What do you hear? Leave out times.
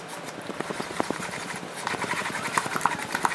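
Spatula stirring eggs, sugar and yogurt in a plastic mixing bowl: faint wet scraping with many small irregular clicks, mixing the batter until the sugar dissolves.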